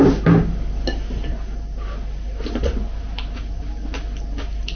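Two sharp knocks about a quarter and half a second in as a phone is set down on a windowsill, then a metal spoon lightly clicking against a ceramic bowl of buckwheat porridge while eating.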